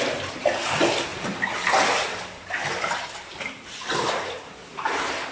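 Footsteps splashing through shallow water on a tunnel floor, a run of uneven steps that slows toward the end.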